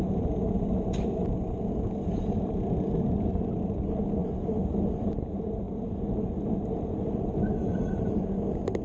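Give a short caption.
Steady low rumble of wind and tyre noise on a mountain bike's action camera while riding at race pace.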